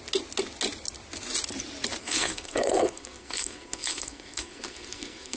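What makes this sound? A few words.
wood fire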